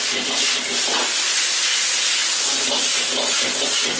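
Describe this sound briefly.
Egg fried rice sizzling in a wok over a high gas flame, with a steady hiss from the frying and the burner, while a metal ladle scrapes and clanks against the wok as the rice is stirred and tossed.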